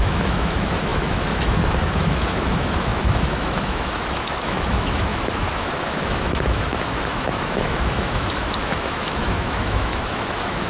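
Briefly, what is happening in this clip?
Steady heavy rain falling, with many separate drops ticking close by.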